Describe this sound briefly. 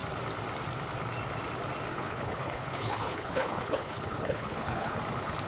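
Pickup truck engine running steadily as it pulls a boat on its trailer up the launch ramp out of the water.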